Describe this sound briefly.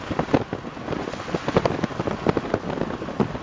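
Heavy rain hitting a car's roof and windows, heard from inside the car: a loud, dense, irregular patter of drops.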